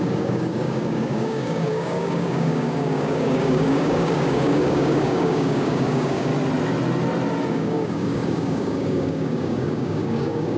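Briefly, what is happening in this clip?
A field of UMP dirt modified race cars racing, their V8 engines running hard together in one continuous loud drone.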